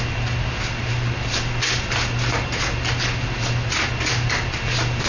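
A deck of oracle cards being shuffled by hand: a run of short, irregular card clicks and flicks.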